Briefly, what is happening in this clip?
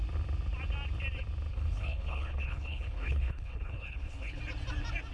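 Air-cooled VW Beetle flat-four engine running under way, heard from inside the cabin as a steady low rumble.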